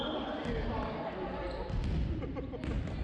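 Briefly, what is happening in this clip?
Family badminton rally on a wooden gym floor: sharp racket-and-shuttle hits and footfalls echo through the hall. Voices talk throughout, and a few short, high squeaks cut in.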